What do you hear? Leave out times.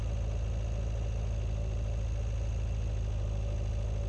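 Swamp buggy's engine running at a steady pace with a low rumble, heard loud and close through a camera mounted on the vehicle's front deck.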